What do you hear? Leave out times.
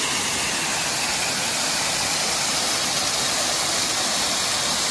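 Steady rush of a waterfall and rocky stream, an even hiss of falling and running water that shifts slightly in tone as the microphone moves.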